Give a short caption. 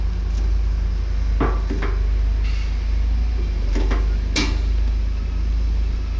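Road-rail excavator's diesel engine running steadily at a low rumble, with sharp metal clanks now and then as the machine and its grab work on the track.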